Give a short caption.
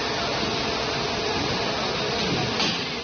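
Steady, dense mechanical noise of a running PVC shoe injection molding machine.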